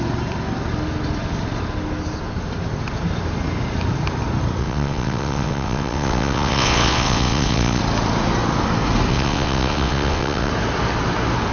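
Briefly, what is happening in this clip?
Busy street traffic: a steady rumble of vehicle engines and tyres.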